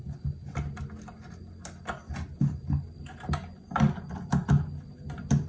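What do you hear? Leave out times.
Screwdriver clicking and scraping on the screw terminals of an inverter's terminal block as supply leads are fastened: a run of irregular small clicks and taps.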